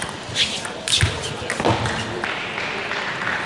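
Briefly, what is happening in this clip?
Table tennis ball striking bats and the table in play: a few sharp, separate clicks at irregular spacing, some with a short high ring.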